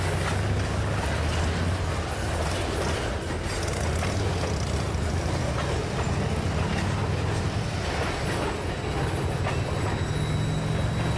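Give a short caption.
Freight cars of a Maryland Midland train rolling steadily past close by, wheels clacking over the rail joints.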